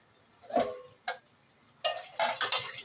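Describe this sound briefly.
Light clinks and knocks of aluminium cooking pots and a pot lid being handled on a gas stove, about half a dozen separate strikes, some with a short metallic ring.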